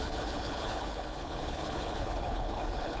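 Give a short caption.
Car driving along: steady engine and road noise with a low rumble.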